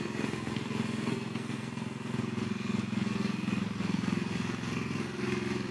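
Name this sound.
riding mower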